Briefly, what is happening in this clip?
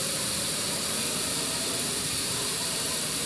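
2011 Haas VF-5SS CNC vertical mill making axis moves under power: servo motors whining up and down in pitch as the head and table traverse, over a steady hiss.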